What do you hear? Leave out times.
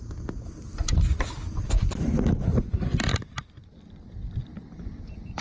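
Knocks and footsteps on the deck of a small fishing boat.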